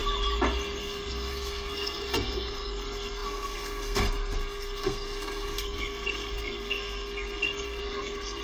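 Steady hum with birds chirping outside and four sharp clicks, the loudest about half a second in and about four seconds in, from dumbbells knocking during a set.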